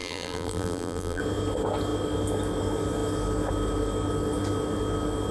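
A short slurping sip of blended fruit juice from a mug, followed by a steady low hum with a light click about two seconds in.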